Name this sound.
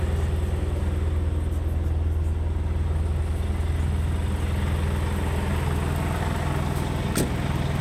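truck engine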